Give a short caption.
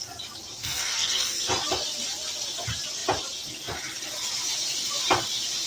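Hamburger patties sizzling in a frying pan.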